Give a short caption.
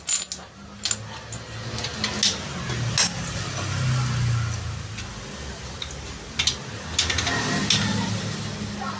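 Sharp metal clinks and ticks, half a dozen or so, from spacer rings and small steel parts being handled and fitted at a motorcycle's rear wheel, over a low rumble of handling noise.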